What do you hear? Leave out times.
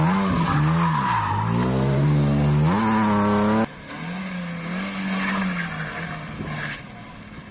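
BMW E36 engine revving hard, its pitch rising and falling again and again as the car slides around an obstacle.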